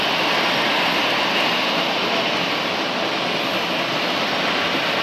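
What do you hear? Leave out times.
Steady jet engine noise on an airport apron: an even, unbroken rush with a faint high whine over it.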